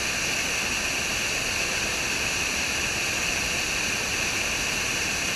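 Small waterfall cascading between boulders into a rocky pool: a steady, even rush of water with a strong hiss.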